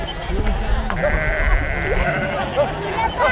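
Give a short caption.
A pen full of Icelandic sheep bleating, several at once, with long wavering calls overlapping.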